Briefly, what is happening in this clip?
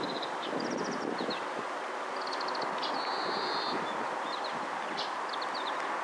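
Small birds singing in short repeated chirping phrases over a steady outdoor wind hiss.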